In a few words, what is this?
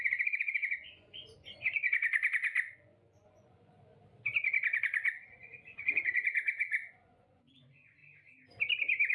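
bulbul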